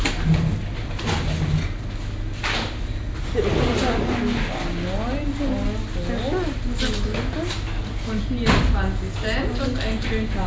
Neukölln, Berlin, Deutschland - Aldi supermarket
Ambience at Aldi supermarket, Kottbusser Damm. This was one of the cheap and ugly discounters, it was frequented by all sort of people and nationalities. It closed its doors in June 2012.